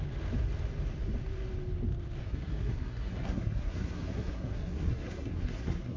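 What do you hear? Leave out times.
Typhoon wind and heavy rain buffeting a Daihatsu Hijet Cargo van, heard from inside the cabin: a deep, uneven rumble with a steady hiss of rain on the bodywork.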